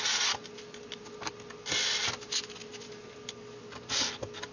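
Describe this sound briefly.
Hands handling the plastic case of an under-cabinet CD player radio and small parts: scattered clicks and light taps, with a few short scraping rustles.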